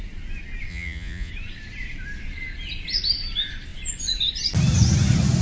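Small birds chirping and twittering, many quick rising and falling calls. About four and a half seconds in, this cuts off abruptly and a louder low rumbling noise takes over.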